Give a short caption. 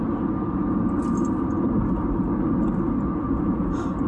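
Steady road and tyre noise heard from inside a car's cabin while driving at highway speed, with a faint steady high hum. A few short sharp knocks come at irregular intervals.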